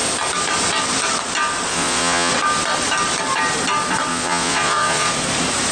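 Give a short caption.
Pad thai noodles sizzling steadily on a large flat metal pan.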